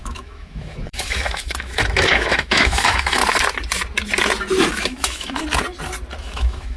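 Dry grass and sticks rustling and crackling in the firebox of a clay tandoor as kindling is pushed in and catches fire: a dense, irregular run of crackles, loudest about two and a half seconds in.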